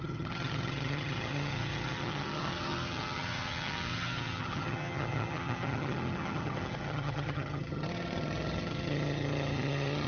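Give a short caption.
Harley-Davidson 131ci Milwaukee-Eight V-twin, fitted with an S&S 590 cam, running hard on a chassis dyno.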